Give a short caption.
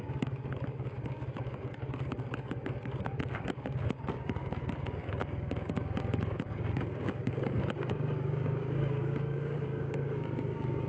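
Old Yamaha Vega underbone motorcycle's small single-cylinder four-stroke engine running steadily as it is ridden over a rough dirt track, with rattling from the bike over the bumps.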